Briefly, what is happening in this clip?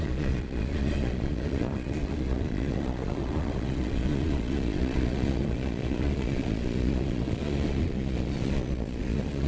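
A CSX mixed freight train's cars rolling past, a steady loud rumble of steel wheels on the rails.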